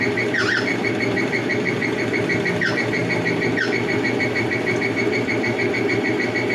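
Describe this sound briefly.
Frigidaire 1-18 washing machine spinning: a steady motor hum and rush of the turning basket, with a high squeak chirping rapidly and evenly through it and a few faint ticks. The squeaking has come back after running quietly.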